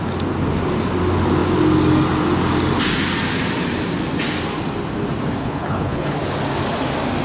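Street traffic with a heavy vehicle's engine running low and steady, and about three seconds in a sharp hiss of air lasting about a second and a half, like air brakes releasing.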